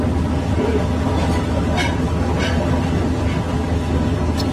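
Metal lathe running with a steady low mechanical hum, with a few light metallic clicks as the tool post and slide are worked.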